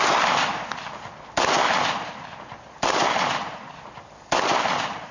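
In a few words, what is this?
pistol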